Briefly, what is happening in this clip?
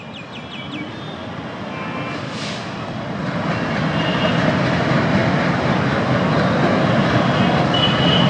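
Indian Railways ALCO diesel locomotives (WDM-3A class) chugging as they pull a passenger train away under power.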